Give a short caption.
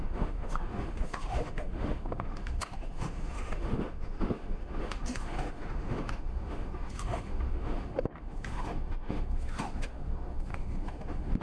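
Ice cookies (flat pieces of ice) being bitten and chewed, with continual crunching and many irregular sharp cracks as the ice breaks between the teeth.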